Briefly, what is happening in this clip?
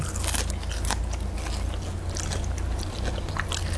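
Close-miked chewing and biting of fried breaded snacks, with many short crisp crunches and wet mouth clicks.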